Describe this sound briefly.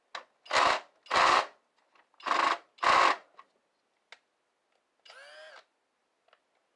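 Cordless drill driving screws on a CRT monitor's plastic casing in four short trigger bursts.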